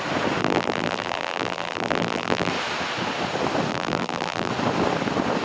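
Heavy ocean surf breaking and churning in continuous waves, with wind noise on the microphone.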